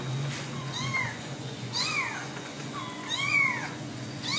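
Young kittens mewing: four short, high calls about a second apart, each rising and then falling in pitch.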